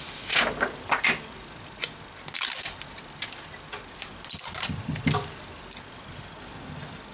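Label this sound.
plastic film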